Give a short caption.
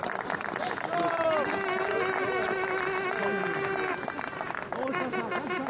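Small crowd of players and spectators cheering and clapping just after a goal in amateur football, with scattered claps and shouts.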